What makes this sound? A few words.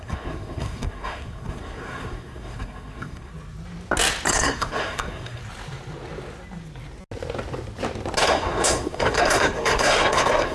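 drill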